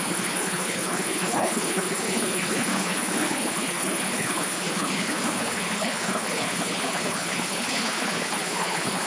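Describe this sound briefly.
Insects trilling steadily in a high, evenly pulsing tone over a soft background hiss.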